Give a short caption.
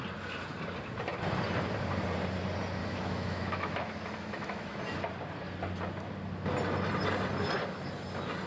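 Hydraulic excavators' diesel engines running steadily under load while their steel buckets scoop and scrape broken concrete rubble, the chunks clattering and knocking irregularly.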